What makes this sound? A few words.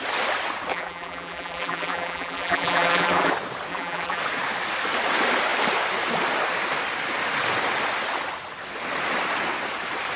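waves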